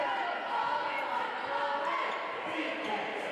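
Basketball being dribbled on a hardwood gym floor, under a steady hubbub of spectators' voices and shouts.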